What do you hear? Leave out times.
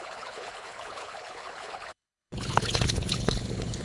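Water trickling and splashing from cupped hands into a shallow muddy puddle, with a few sharp splashes, over a low outdoor rumble.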